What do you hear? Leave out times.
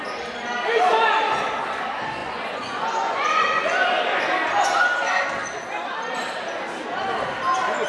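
Basketball dribbling on a hardwood gym floor, with overlapping shouting voices of players and spectators echoing around the hall.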